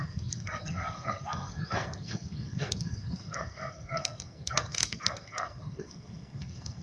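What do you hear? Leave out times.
Open wood fire crackling with scattered sharp pops, over birds chirping and short repeated animal-like calls.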